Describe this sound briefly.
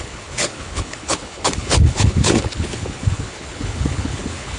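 Sharp clicks and scraping from a knife and hands working at the sheath of a kithul palm flower stalk, coming in two runs of quick clicks with low handling thumps between.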